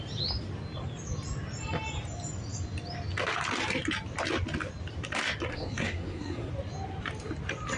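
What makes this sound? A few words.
foil packet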